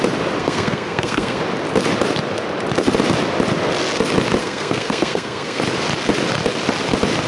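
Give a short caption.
Professional firework display.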